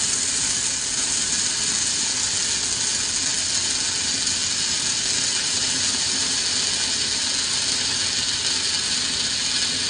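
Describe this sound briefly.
Broekhoff Profi Torch Red, a category 1 red Bengal fire torch, burning with a steady high hiss.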